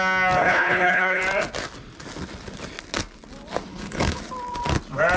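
Several sheep bleating, quavering calls overlapping for the first second and a half and another bleat near the end: a hungry flock calling for feed. A couple of knocks fall in the lull between.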